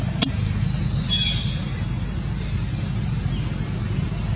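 Steady low background rumble, with one short high-pitched call about a second in.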